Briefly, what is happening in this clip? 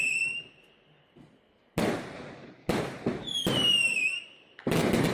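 Whistling bottle rockets going off.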